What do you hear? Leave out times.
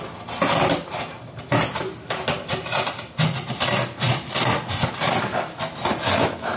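Irregular light clicks, knocks and rattles from cats playing with a cardboard box and a plastic ball-track toy.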